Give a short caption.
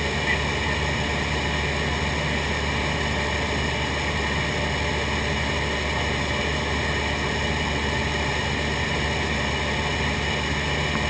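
Steady drone of a light aircraft's piston engine and propeller, heard inside the cabin of a high-wing single-engine plane in flight.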